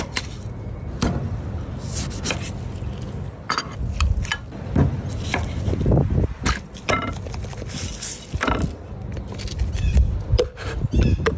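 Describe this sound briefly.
A run of food-prep sounds: scraping on a metal grill grate, a knife chopping on a wooden cutting board, and a utensil clinking in a glass jar, heard as many irregular sharp knocks and taps.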